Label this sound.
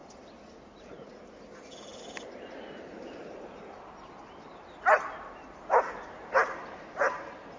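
dog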